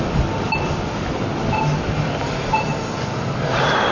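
Pedestrian crossing signal's locator tone: faint short beeps about once a second over a low hum, with a brief rush of noise near the end.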